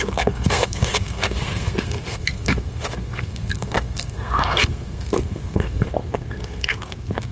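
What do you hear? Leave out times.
Close-miked chewing of a mouthful of hayashi rice.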